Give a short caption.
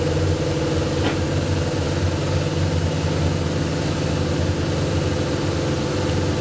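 Automated machining cell with a robotic loading arm running.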